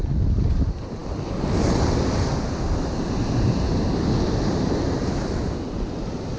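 Ocean surf washing in around the shore and a wave breaking, with wind buffeting the microphone. A rushing hiss of foam swells about one and a half seconds in and fades back near the end.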